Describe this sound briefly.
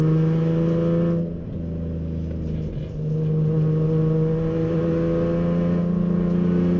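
BMW race car's engine heard from inside the cockpit, pulling hard under load with the revs climbing steadily as the car accelerates down the track.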